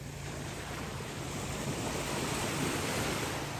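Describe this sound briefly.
Ocean surf: small waves breaking and washing up the beach.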